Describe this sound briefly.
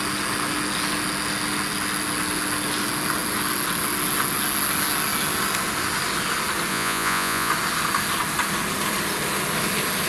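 H0-scale model trams running along the layout track: a steady whirring hiss of small motors and wheels on rail.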